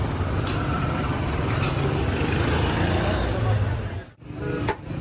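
Steady low rumble of street traffic and engines with general street noise. It cuts off abruptly about four seconds in, and two sharp clicks follow.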